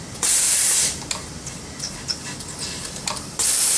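Prophy-Jet air polisher handpiece spraying its jet of air, powder and water onto the teeth. A short hiss comes about half a second in, then a steady hiss starts near the end.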